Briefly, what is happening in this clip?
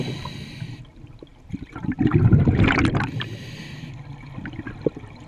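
Scuba diver breathing through a regulator underwater.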